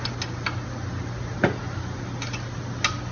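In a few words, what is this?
wrench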